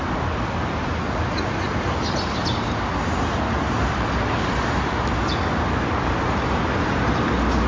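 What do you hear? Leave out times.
Steady railway-station background noise.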